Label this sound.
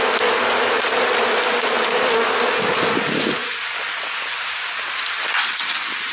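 honeybees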